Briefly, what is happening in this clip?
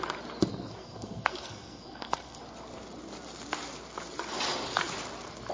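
Wooden baseball bats cracking against balls hit off batting tees.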